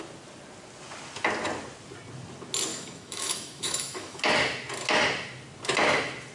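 Sharp metallic clicks and knocks, about seven spaced through several seconds with the three loudest in the second half: a ratchet and steel mounting hardware being worked while the wall-mount garage door opener is tightened onto its mount.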